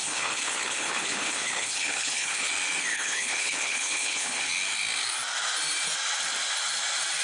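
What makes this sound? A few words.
angle grinder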